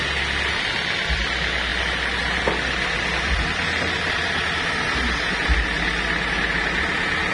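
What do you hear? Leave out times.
Homemade band sawmill's blade cutting lengthwise through an acacia log, a steady, unbroken saw noise.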